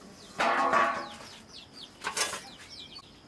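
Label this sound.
knife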